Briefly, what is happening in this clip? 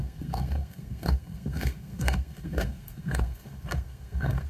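A dog gnawing and chewing on a large bone.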